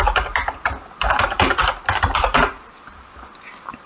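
Typing on a computer keyboard: two quick runs of keystrokes with a short pause between them, stopping a little before three seconds in, followed by one faint click near the end.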